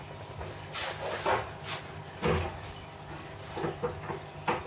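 Scattered knocks and clicks from a person moving about a room and handling things by the wall, about seven in all, the sharpest about halfway through.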